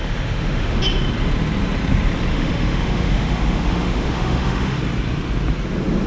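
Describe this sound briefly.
Road traffic: cars, a van and motorcycles driving past on a city street, a steady mix of engine and tyre noise.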